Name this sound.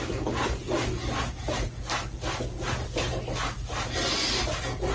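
footsteps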